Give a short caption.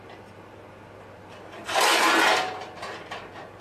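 Light clicks and taps of hands working the lower blade-guide bearings under a Lumberjack BS254 band saw's table.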